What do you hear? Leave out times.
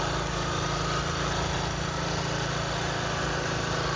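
A motorcycle engine running steadily at low revs: a continuous drone over an even hiss of road and wind noise.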